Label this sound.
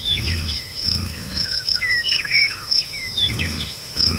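cricket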